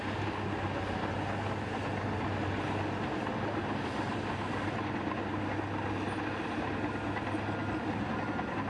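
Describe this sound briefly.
Diesel earthmoving machinery running steadily as a CAT D5K2 LGP dozer works a dirt pile.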